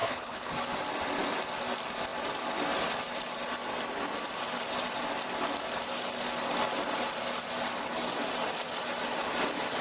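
Log-turning wood lathe running, its motor humming steadily while the cutter shaves the spinning log with a continuous hiss of cutting wood.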